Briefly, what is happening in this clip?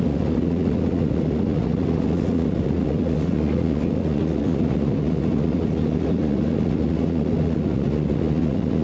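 Steady cabin noise of an Airbus A319 in flight, heard inside the cabin by the wing: an even, unchanging low drone of the jet engines and airflow.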